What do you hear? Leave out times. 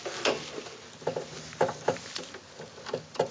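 Irregular clicks and taps of an insulated ground wire and a screwdriver knocking against a metal electrical service panel as the wire is routed and fastened.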